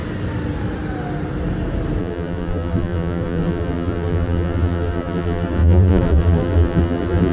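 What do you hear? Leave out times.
Heavy dump truck's diesel engine running hard, rising in pitch early on.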